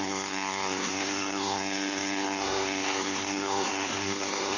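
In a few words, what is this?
windshield cutting tool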